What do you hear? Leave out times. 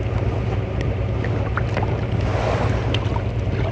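A hooked fish splashing faintly at the river surface as it is reeled in.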